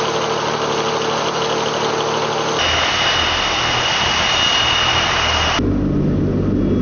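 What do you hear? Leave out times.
Tu-142's four Kuznetsov NK-12 turboprop engines with contra-rotating propellers, running with a steady, low, multi-toned drone. The sound changes abruptly several times as the shots change.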